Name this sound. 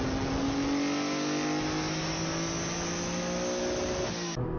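car engine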